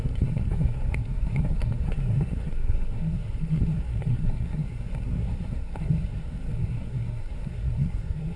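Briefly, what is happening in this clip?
Toyota Land Cruiser 80 Series inline-six engine running steadily with a wavering low rumble while the truck drives an off-road trail.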